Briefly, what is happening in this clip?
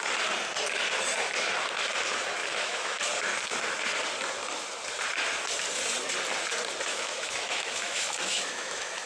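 Indistinct chatter of a crowd of onlookers standing around, a steady murmur with no single clear voice, with scattered sharp clicks throughout.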